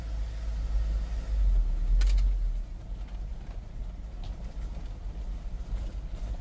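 Low rumble of a camper van driving slowly, heard from inside the cab: engine and road noise, swelling about one and a half seconds in, with a sharp click about two seconds in.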